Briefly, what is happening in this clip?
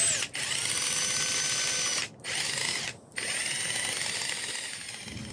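Cordless drill motor whirring: several short trigger blips that rise in pitch.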